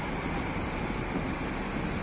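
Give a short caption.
Diesel engine of a large coach bus running as the bus moves slowly across the yard, swelling louder several times.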